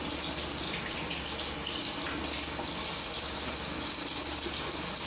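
Kitchen tap running into a sink: a steady rush of water that grows over the first couple of seconds, then holds.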